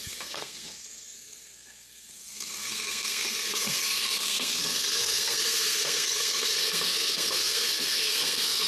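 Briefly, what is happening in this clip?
Diced onion frying in hot oil in a stainless steel stockpot.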